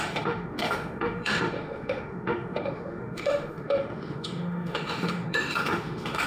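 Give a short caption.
Metal fork and spoon clinking and scraping against ceramic plates in irregular, sharp clicks.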